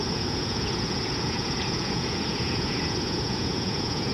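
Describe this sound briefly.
Steady high-pitched insect chorus droning without a break.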